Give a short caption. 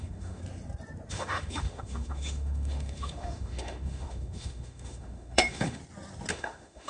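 Scattered clinks and knocks of kitchenware being handled over a low rumble.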